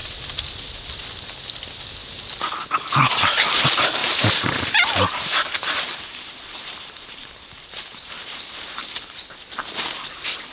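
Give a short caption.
A dog in dry fallen leaves.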